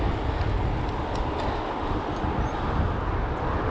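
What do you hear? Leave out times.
Wind buffeting a bicycle's handlebar camera, with tyre hiss and motor traffic passing on the road alongside.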